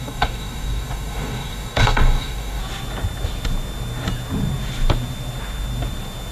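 A few scattered computer mouse clicks, the loudest about one and a half seconds in, over a faint steady high-pitched whine.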